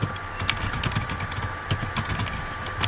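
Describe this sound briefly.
Typing on a computer keyboard.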